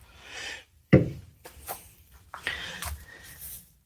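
A single sharp knock about a second in, the loudest sound, with rustling and scraping handling noise around it.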